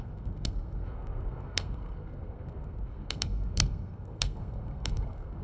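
Eating-and-drinking ambience: scattered sharp clicks and clinks of cutlery and tableware, about eight in six seconds at uneven intervals, over a low steady rumble.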